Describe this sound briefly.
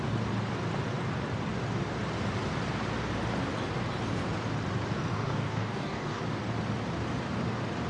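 Busy city-road traffic: cars, trucks and motorbikes passing in a steady rumble.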